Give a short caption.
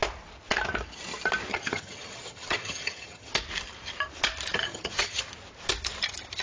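Hatchet splitting thin kindling sticks from a wooden board on a chopping stump: a run of sharp, irregular wooden chops and cracks.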